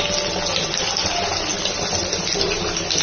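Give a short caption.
Masala-marinated snakehead fish pieces shallow-frying in hot oil with curry leaves, a steady sizzling hiss dotted with small crackles and pops.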